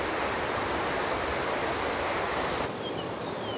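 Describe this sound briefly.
Outdoor ambience: a steady rushing noise, like wind through foliage, with a small bird's high, thin chirps.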